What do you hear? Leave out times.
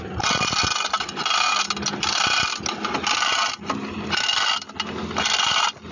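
Rusty steel chain of a manual chain hoist clinking and rattling in many irregular sharp metallic clicks, over a steady low hum.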